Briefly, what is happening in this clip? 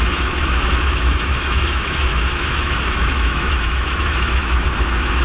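A car driving at a steady pace, heard from an outside-mounted microphone: steady low wind buffeting on the microphone over continuous road and tyre noise.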